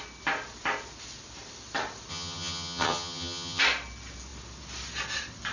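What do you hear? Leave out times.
Steel spatula clacking and scraping against the flat top griddle as it chops and pushes scrambled eggs: about ten sharp metal knocks at uneven intervals.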